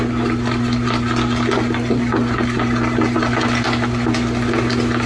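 Shaving brush whipping Derby Lemon shave cream into lather in a ceramic pottery bowl: a faint, quick, irregular run of small wet clicks and pops.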